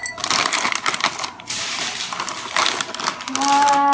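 Dry croutons tipped from their bag and rattling into a blender jar: a rapid clatter of small hard clicks with some bag crinkle. Near the end a person's voice holds a steady hum.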